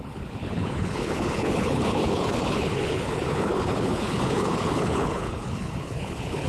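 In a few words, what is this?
ocean waves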